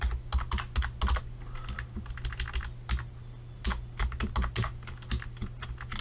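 Typing on a computer keyboard: irregular keystroke clicks with short pauses between them, over a faint steady low hum.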